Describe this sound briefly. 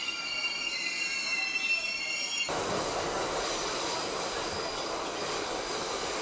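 New York City subway train running.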